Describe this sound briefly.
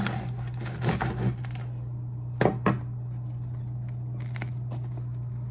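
A knife sawing through a loaf of fresh dark bread on a cutting board: crisp crackling and crunching of the crust.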